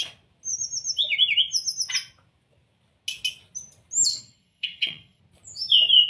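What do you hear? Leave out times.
Brown-chested jungle flycatcher singing: bursts of quick, high, falling notes separated by short pauses.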